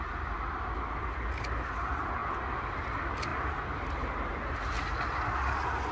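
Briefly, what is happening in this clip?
Steady outdoor background noise, a low rumble with a hiss over it, with a few faint sharp clicks of secateurs snipping through potato stems.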